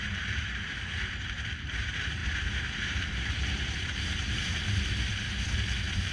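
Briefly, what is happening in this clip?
Motorcycle engine running at road speed under a steady rush of wind over the microphone.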